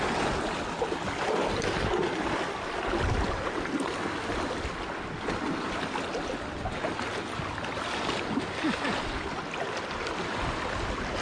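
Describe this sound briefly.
Fast river current rushing and gurgling around waders standing in the water, with wind buffeting the microphone.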